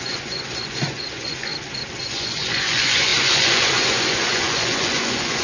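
Hot cooking oil sizzling in a wok as banana fritters fry, the hiss swelling louder about one and a half seconds in and staying. Crickets chirp throughout in a fast, even pulsing trill.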